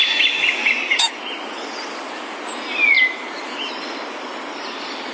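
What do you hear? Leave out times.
Birds chirping and calling.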